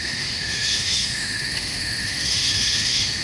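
A night chorus of insects, likely crickets: a steady high trill with a second, higher trill that swells and fades about every half second, over a low rumble.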